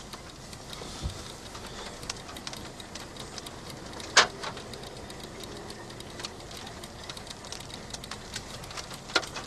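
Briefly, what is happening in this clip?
Hailstones up to golf-ball size striking the roof and body of a Subaru Crosstrek, heard from inside the car: a steady rain-like hiss broken by irregular sharp knocks.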